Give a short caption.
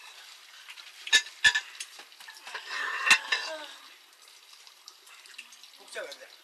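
Metal pots, plates and utensils clinking and scraping.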